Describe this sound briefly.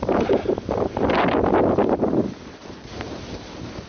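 Skis swishing and scraping through snow on a descent, in a series of turns, with wind buffeting the microphone.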